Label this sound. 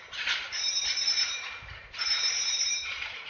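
crossing bell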